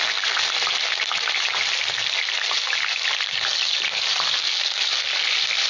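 Sliced garlic and ginger sizzling and crackling in very hot cooking oil in a nonstick wok while being stirred with a metal ladle.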